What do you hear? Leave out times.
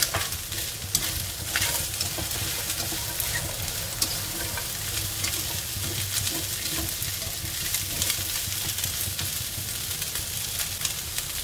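Sliced pork, mushrooms and Chinese long beans sizzling in a wok as a spatula stirs and tosses them, with frequent clicks and scrapes of the spatula against the pan.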